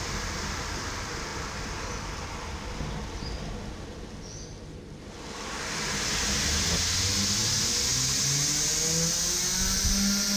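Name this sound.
belt grinder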